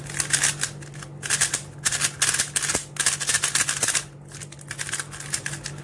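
A MoYu RS3M 2020 magnetic 3x3 speed cube being turned rapidly, fresh out of the box: quick runs of plastic clicking and clacking from the layers, with short pauses between runs. A steady low hum lies underneath.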